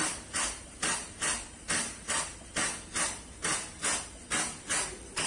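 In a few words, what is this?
diaphragm pump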